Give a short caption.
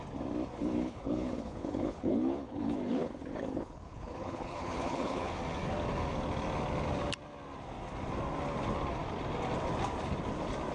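Beta two-stroke enduro motorcycle being ridden.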